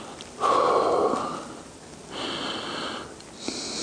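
A man breathing out audibly once, about half a second in, while holding a deep shoulder stretch, then a softer breath a couple of seconds later; otherwise near silence.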